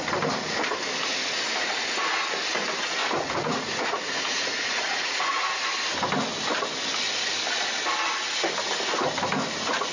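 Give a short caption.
Power press stamping line running: a steady loud hiss and clatter.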